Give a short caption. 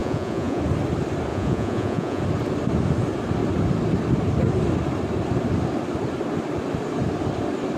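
Steady rushing background noise, with a few faint soft knocks as cut mango pieces are slid from a plate into a steel mixer-grinder jar.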